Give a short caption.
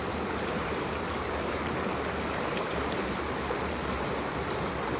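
Shallow, fast-flowing creek water rushing steadily over rocks.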